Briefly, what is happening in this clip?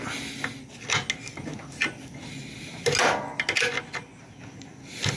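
Flat-blade screwdriver prying the metal mounting clips off a Whirlpool washing machine motor: scattered sharp metallic clicks, taps and scrapes.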